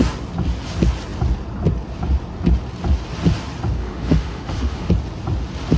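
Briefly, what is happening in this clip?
Hurricane-force wind gusting against the microphone in loud, uneven blasts, which give way to shorter repeated low buffets.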